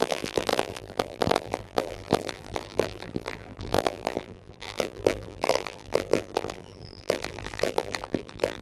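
Many fireworks going off at once: a dense, irregular run of bangs and crackling pops, with a faint whistle falling in pitch about six seconds in.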